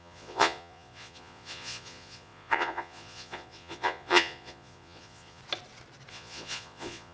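Channel-lock pliers clinking against a seized steel chain adjuster bolt on an aluminium swingarm: a series of sharp metal clicks, about eight in all, as the jaws grip and slip. The bolt is seized up and does not break loose.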